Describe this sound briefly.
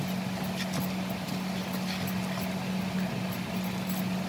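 A small wire whisk stirring thick besan batter in a bowl.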